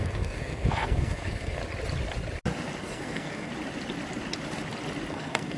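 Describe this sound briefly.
Small creek running steadily.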